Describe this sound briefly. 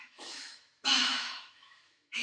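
A woman breathing hard from exertion.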